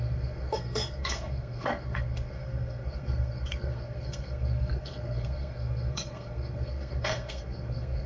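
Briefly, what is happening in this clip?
Metal chopsticks and spoons clinking against ceramic bowls and side-dish plates while eating.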